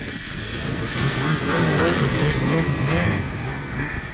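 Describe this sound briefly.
Snowmobile engine revving under throttle, its pitch wavering up and down.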